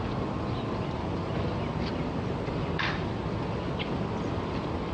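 Ceremonial rifle drill: one sharp click about three seconds in, with fainter ticks about a second before and after it, as the guards handle their rifles at port arms. Steady outdoor background hiss.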